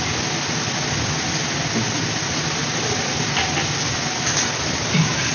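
Chicken and shredded vegetables sizzling steadily as they stir-fry in a large aluminium wok, with a few short clacks of a wooden spoon against the pan in the second half.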